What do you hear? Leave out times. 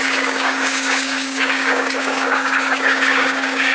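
Pressure washer spraying a tractor: a steady pump hum under the hiss of the water jet.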